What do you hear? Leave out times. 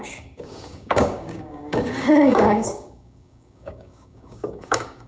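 A child talking indistinctly, with light knocks and clicks of plastic fingerboard ramp parts and a rail being set down on a wooden table.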